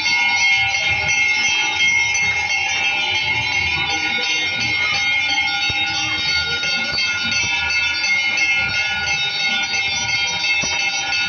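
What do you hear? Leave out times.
Brass temple bells rung continuously during the aarti lamp worship: a steady, dense clanging with several ringing tones that never lets up.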